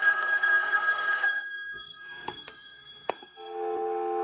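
Western Electric 554 rotary wall telephone's ringer bells ringing on a ring cycle sent from a line analyzer, cutting off about a second in and ringing out. A few clicks as the handset is lifted off the hook, then a steady dial tone comes on about two thirds of the way through.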